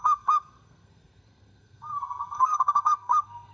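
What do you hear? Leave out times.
Zebra dove (perkutut) cooing.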